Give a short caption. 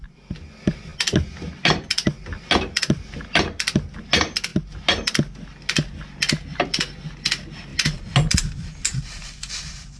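Ratchet wrench working loose the oil drain plug on a tractor's rear axle final drive: a few heavy knocks.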